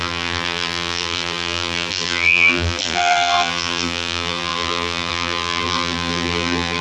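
Concrete boom pump working, a steady background drone, with a short rising squeal about two seconds in and, just after it, a loud half-second high toot.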